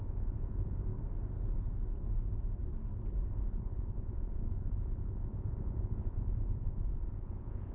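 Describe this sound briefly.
Steady low rumble of a car being driven, with road and engine noise, and a few short, faint ticks now and then.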